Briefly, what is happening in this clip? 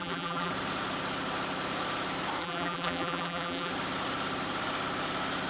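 18 HP diesel engine of a plastic and paper grinding machine running steadily.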